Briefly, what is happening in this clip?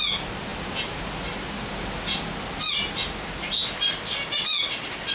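Finches calling.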